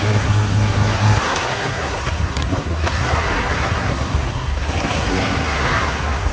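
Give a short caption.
Small waves washing in shallow sea water around a wading angler, with wind buffeting the microphone.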